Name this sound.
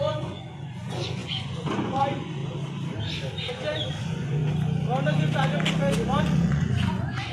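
voices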